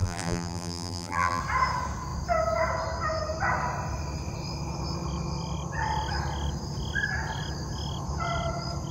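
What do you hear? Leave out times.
A pack of deer hounds baying in long drawn-out bawls, several voices overlapping and coming on and off while they run a deer.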